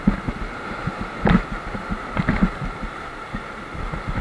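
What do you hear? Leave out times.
An inflatable raft runs white-water rapids: rushing water with irregular low thumps as the waves hit the raft.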